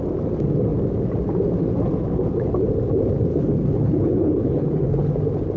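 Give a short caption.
A steady low rumbling noise with faint scattered ticks.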